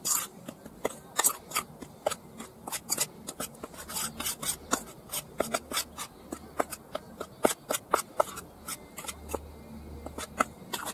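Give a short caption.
Metal spoon stirring and scraping dry flour in an enamel bowl.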